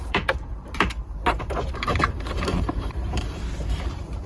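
Small plastic clicks and rustling from a reverse camera's coiled cable and its RCA plug being handled and uncoiled. Two sharp clicks in the first second are the loudest, and lighter ticks and rustles follow.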